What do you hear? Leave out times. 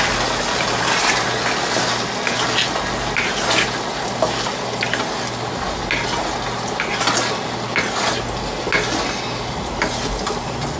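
Wooden spatula stirring a thick tomato meat sauce in a nonstick pan.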